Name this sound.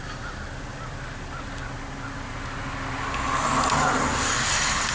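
car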